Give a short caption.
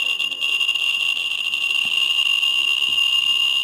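Ludlum 12 rate meter's audio speaker sounding for a CDV-700 Geiger probe held on a hot caesium-137 particle: at some 32,000 counts per minute the clicks merge into a steady high-pitched whine, growing slightly louder. With the beta window closed, this is gamma radiation of roughly 50 to 60 milliroentgen per hour.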